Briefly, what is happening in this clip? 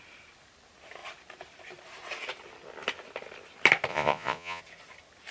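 Plastic takeout container being handled and its snap-on lid pried off: scattered clicks and crinkling.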